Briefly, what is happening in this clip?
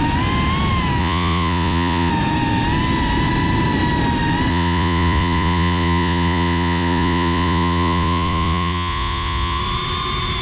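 FPV racing quadcopter's brushless motors and propellers whining steadily, heard from the onboard GoPro, with rough wind and prop-wash noise underneath. The pitch wavers slightly with the throttle.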